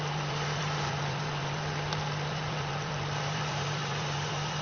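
Spiced masala frying in hot oil in a cooking pot, with an even, steady sizzle and a constant low hum underneath.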